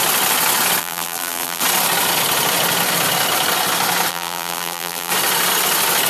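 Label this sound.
truck engine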